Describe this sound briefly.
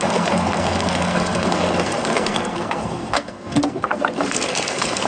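Horizontal baler at work on PET bottles.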